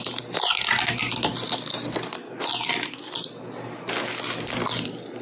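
Plastic snack packets rustling and crinkling as they are handled and set into a plastic bin, with light taps, in short scattered bursts.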